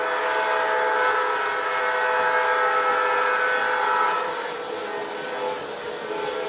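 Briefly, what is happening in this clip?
Model train running on its layout.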